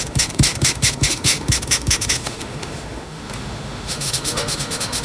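Marker tip scratching on thick drawing paper in rapid back-and-forth colouring strokes, about five a second; the strokes pause briefly past halfway, then resume faster.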